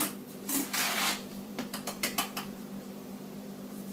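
Granulated sugar being scooped with a measuring cup and tipped into a bowl: a click, a short grainy rush of sugar about a second in, then a few light clicks and taps of the cup.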